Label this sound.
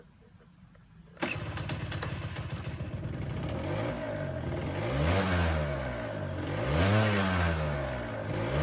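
scooter engine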